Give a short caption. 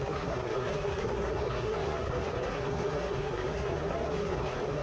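New Shuttle rubber-tyred automated guideway car running along its concrete guideway, heard from inside at the front.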